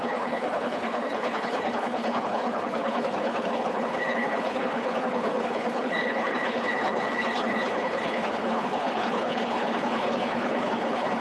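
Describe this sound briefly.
Narrow-gauge steam train running along the line, the locomotive and its coaches or wagons making a steady rumble and clatter.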